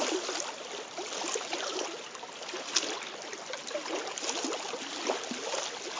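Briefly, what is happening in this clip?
Small lake waves lapping and splashing against the stones at the shoreline, an irregular run of little splashes.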